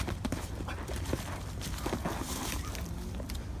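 Footwork and glove strikes in a boxing sparring round on bare dirt: irregular, sharp thuds and scuffs at uneven spacing.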